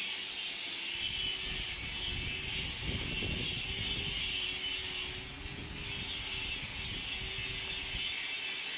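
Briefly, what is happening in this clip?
Chaff cutter machine running, its cutter head spinning with a steady loud hiss over a wavering hum; the hiss briefly drops a few times.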